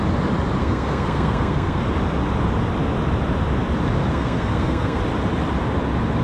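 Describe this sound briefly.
Steady rushing noise of surf washing in over shoreline rocks.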